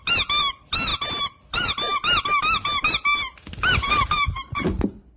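Squeaker inside a one-eyed plush toy with rope arms being squeezed again and again, giving loud, short squeaks in quick runs, each squeak rising and falling in pitch.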